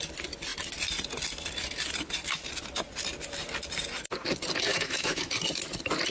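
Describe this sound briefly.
A metal blade scraping and striking against rock.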